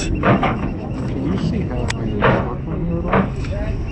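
Indistinct talking, with a single sharp click about two seconds in.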